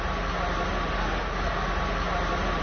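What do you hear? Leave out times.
Hydraulic excavator's diesel engine running steadily during demolition.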